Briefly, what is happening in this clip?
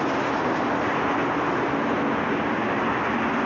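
Dense motorway traffic, with many cars, vans and lorries passing in a steady rush of engine and tyre noise.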